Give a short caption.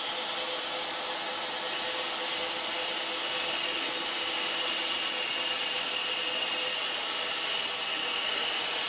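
Grizzly G0752 metal lathe running under its CNC conversion, with a carbide insert taking automatic profile turning passes on a metal bar.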